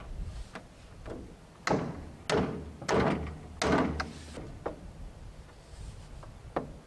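Four loud, sharp knocks about two-thirds of a second apart, then two lighter ones, as PVC downspout pipe is knocked and worked into its fittings.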